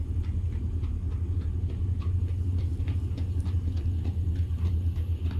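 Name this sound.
horse hooves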